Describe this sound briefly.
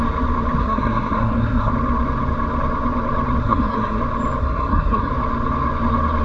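1957 Morris Minor's 948cc four-cylinder engine idling steadily while the car stands still, heard from inside the cabin.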